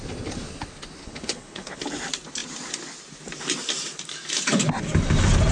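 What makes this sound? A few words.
truck engine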